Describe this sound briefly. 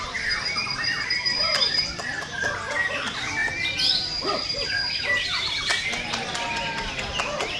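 Several white-rumped shamas (murai batu) singing at once in a dense, overlapping stream of rapid chirps and trills, broken by long, held high whistles.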